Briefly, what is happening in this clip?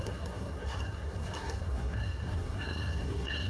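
Amtrak diesel-hauled passenger train approaching and pulling past: the engine runs low and steady, with scattered clicks from the rails.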